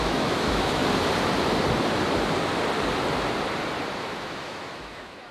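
Ocean surf and waves washing over a sandy beach, a steady rush of water that fades out over the last two seconds.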